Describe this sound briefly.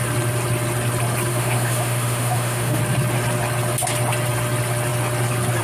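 Alamang (tiny shrimp) simmering in oil in a metal pan: a steady bubbling hiss with faint small pops over a steady low hum.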